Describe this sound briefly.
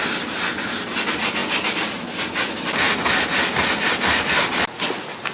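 Hand wet-sanding a car's painted body panel with a sandpaper-wrapped block.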